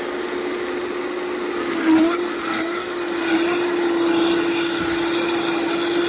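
Electric blender running steadily, whipping water and soy lecithin into a thickening emulsion. The motor's pitch sags briefly about one and a half seconds in.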